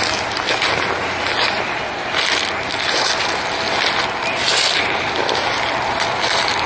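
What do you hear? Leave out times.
Footsteps crunching through dry fallen leaves, an irregular run of crackling steps.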